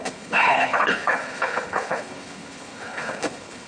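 Steel screwdriver clicking and scraping against a cotter pin as its legs are pried apart, with a louder, harsher sound about half a second in and a few small metal clicks up to about two seconds in.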